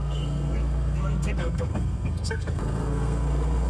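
Auto-rickshaw engine running with a steady low drone while the vehicle drives along, heard from inside the open passenger cabin. A few short clicks and knocks come from the cabin about a second and a half to two and a half seconds in.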